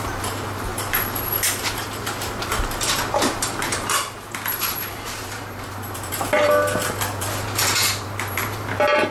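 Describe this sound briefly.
Irregular metallic clinks, knocks and scrapes as the metal CVT transmission cover of a SYM CruiSym 300 scooter is handled and fitted back over the belt drive, some clinks ringing briefly. A steady low hum runs underneath.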